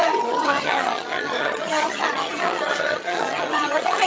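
Several people talking at once: overlapping chatter from a small crowd in a room, with no single voice standing out.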